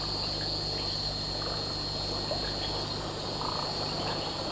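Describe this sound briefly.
Night-time tropical forest chorus.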